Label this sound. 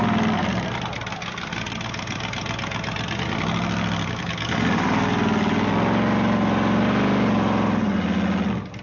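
truck engine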